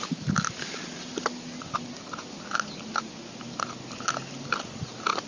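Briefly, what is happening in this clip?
West Highland White Terrier puppy gnawing a large meat bone: irregular sharp crunches and clicks of teeth on bone, with pauses between bites.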